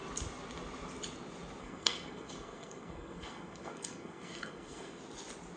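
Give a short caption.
Crab being eaten by hand: scattered sharp clicks and cracks of shell breaking.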